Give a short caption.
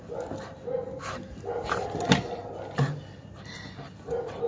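Puppy play-growling in repeated short bouts, with barks and yips, while it snaps and mouths at a person's hand. Sharp clicks come between the bouts.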